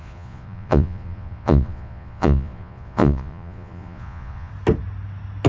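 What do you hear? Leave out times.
Nine sharp hammer-like blows on the old wooden deck structure as it is being worked loose: four, a pause, three, a pause.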